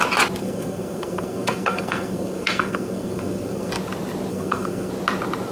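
Small, scattered clicks and taps, about eight in all, as fingers and a screwdriver seat an mSATA SSD card in the ThinkPad T430's mSATA slot. A low, steady hum runs underneath.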